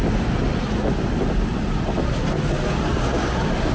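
Street ambience of a busy road: a steady rumble of passing traffic, with wind on the microphone.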